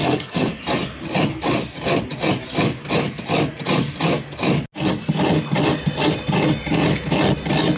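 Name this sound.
coconut grater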